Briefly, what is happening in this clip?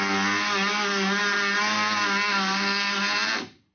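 Ridgid JobMax cordless oscillating multi-tool running under load, its blade cutting a straight line through a board: a loud, steady buzz whose pitch wavers slightly as the blade is pushed along.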